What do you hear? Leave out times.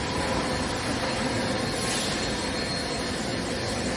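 Steady mechanical drone of hydraulic injection moulding machinery running in a factory hall.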